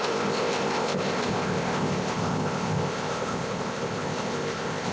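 Steady machine hum with an even hiss, unchanging throughout, of the kind a cooling fan or air conditioner makes.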